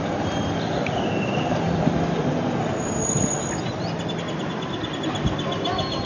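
Steady outdoor town ambience: a low rumble of distant traffic, with a few faint high bird chirps and a quick high chirring trill near the end.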